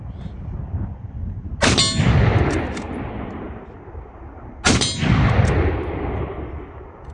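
Two rifle shots about three seconds apart, each followed by a long echoing rumble that dies away over a second or more. A short sharp click comes near the end.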